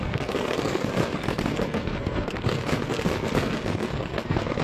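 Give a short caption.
Fireworks display: a dense, continuous barrage of shells bursting and crackling in rapid succession.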